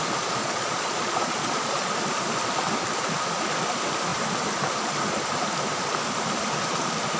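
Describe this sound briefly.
Shallow river water rushing steadily over rocks and small rapids.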